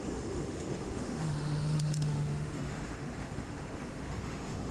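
Steady rush of spillway water with wind buffeting the microphone, a low hum lasting about a second and a half near the middle, and a few faint clicks.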